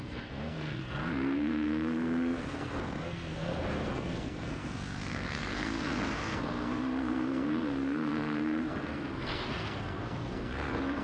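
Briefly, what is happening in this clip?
Dirt bike engine being ridden hard, its pitch climbing and dropping again and again as the rider opens the throttle, shifts and rolls off, over a constant rough rumble.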